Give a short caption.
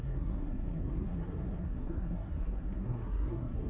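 2009 Dodge Challenger R/T's 5.7-litre Hemi V8 running at track speed, heard from inside the cabin with heavy road and wind noise. The sound is a steady, deep drone.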